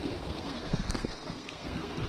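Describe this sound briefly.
Shallow mountain stream rushing over rocks in small cascades, a steady wash of water, with a few short low bumps.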